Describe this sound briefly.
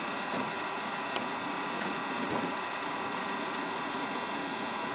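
Drill press running steadily, its twist bit cutting a hole in a curved steel fitting held in a machine vise.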